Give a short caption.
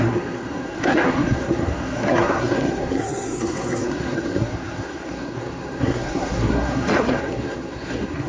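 Side-loader recycling truck at work: its diesel engine runs steadily while its mechanical arm lifts and tips wheelie bins, with several clunks and clatters along the way.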